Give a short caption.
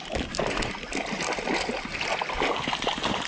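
Hooked pike thrashing at the water's surface.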